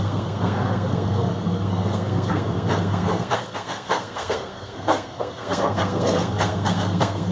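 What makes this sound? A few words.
hum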